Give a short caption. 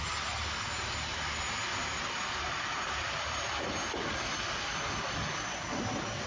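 Diesel engine of a semi-truck hauling a livestock trailer, running with a steady low drone as the rig moves past.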